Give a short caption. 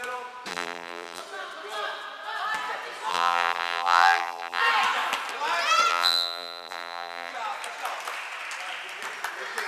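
Basketball game in a gym hall: a ball bouncing on the court floor amid shouting voices of players and spectators.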